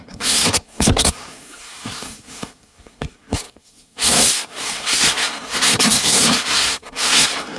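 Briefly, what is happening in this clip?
Toy die-cast cars being pushed and scraped across a fabric play mat by hand, with rustling handling noise.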